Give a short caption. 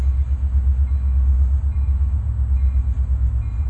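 Low, steady rumble of approaching diesel locomotives, pulsing quickly and evenly, with no train yet in sight.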